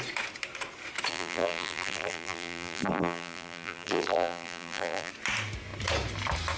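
Ignition coil packs being handled and pushed down into the spark plug wells of a Gen 2 Coyote 5.0L V8: a string of irregular sharp plastic clicks and knocks.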